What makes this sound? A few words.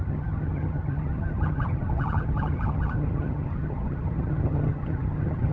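siren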